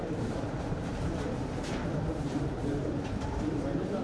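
A bird cooing over the indistinct murmur of a crowd of people talking.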